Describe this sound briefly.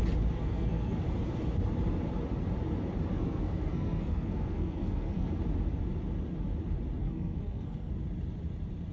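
Car road and engine noise heard inside the cabin while driving.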